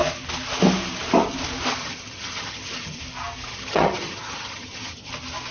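Aluminium foil crinkling and rustling as it is folded and pressed around a masonry brick by hand, with a sharp knock about three and a half seconds in.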